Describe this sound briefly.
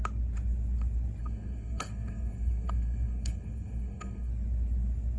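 Scattered irregular small clicks of a tool picking leftover resin support bits out of a 3D-printed figure's eye socket.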